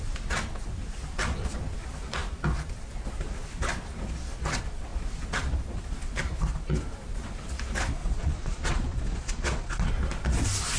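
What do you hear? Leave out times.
Hands kneading buckwheat soba dough in a lacquered kneading bowl, to work out unevenness in the dough.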